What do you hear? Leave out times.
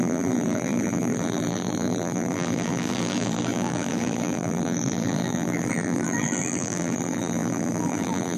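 Tropical rainforest ambience: a steady high-pitched insect drone, with many short bird chirps and calls scattered over it, above a constant low rushing noise.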